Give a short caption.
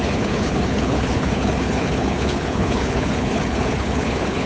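Steady, unbroken machine noise with a faint low hum, as of heavy machinery running at a constant speed.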